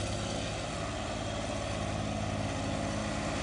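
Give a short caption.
John Deere 690B excavator's six-cylinder turbo diesel engine running steadily under working load as the machine digs and swings its bucket, the engine note shifting a little as the hydraulics take load.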